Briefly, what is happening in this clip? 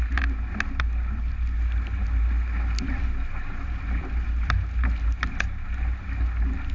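Wind buffeting the camera microphone in a heavy rumble over the rush of water along the hull of a 29er skiff planing fast in strong wind. Spray ticks on the camera housing again and again.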